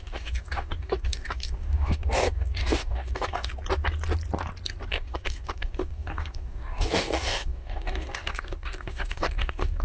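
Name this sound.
chewing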